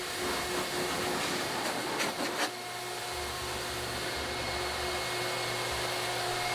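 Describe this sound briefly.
Handheld electric car-drying blower (an air chamois) running, blowing water off the car body: a steady rush of air over a constant motor whine. The air noise swells and eases slightly as the nozzle is swept.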